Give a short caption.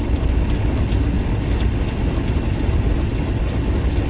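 Diesel locomotive running with a steady low rumble, its horn sounding in long blasts.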